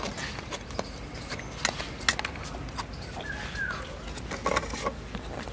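Steel spoon clinking against a steel bowl as syrup is spooned over fried sweets, ending in a quick run of five or six sharp taps on the bowl. A bird calls briefly in the background.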